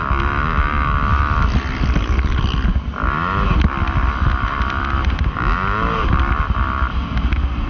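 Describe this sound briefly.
Dirt bike engine being ridden hard, its pitch repeatedly rising and falling as the throttle is opened and closed, over a constant low rumble.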